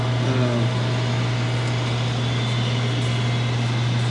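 Alco ASP200 chicken cutlet flattener running, its electric gear motor driving the conveyor belts and pressing roller with a steady low hum; it runs pretty quietly.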